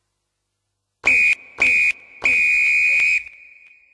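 A whistle blown three times, two short blasts and then one longer blast, each at the same steady high pitch.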